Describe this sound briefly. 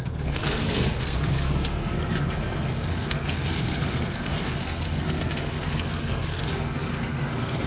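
Lada Niva driving over a rough forest track, heard from inside the cabin: a steady low engine drone.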